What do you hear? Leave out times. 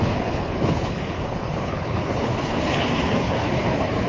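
Freight train of loaded covered hopper cars rolling past close by: a steady rumble of steel wheels on rail with a few sharp wheel clacks.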